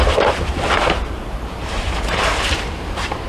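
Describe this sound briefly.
Karate kata: the gi snapping sharply with each strike and block, irregularly spaced, often in quick pairs or threes, with bare feet moving on stone, over a low steady rumble.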